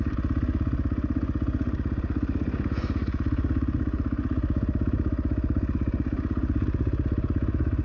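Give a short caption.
Dirt bike engine running steadily with a low, even rumble and no revving, with a few faint clicks over it.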